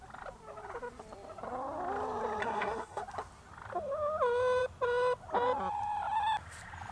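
Hens calling: a string of drawn-out, pitched squawks, several coming close together about halfway through.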